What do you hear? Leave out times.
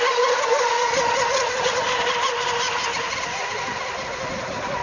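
Several radio-controlled racing boats running at full speed together, a high-pitched drone that wavers slightly in pitch as they race around the course.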